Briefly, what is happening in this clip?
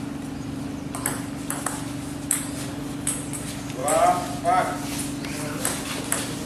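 Table tennis ball clicking against paddles and the table in a rally, in irregular sharp clicks.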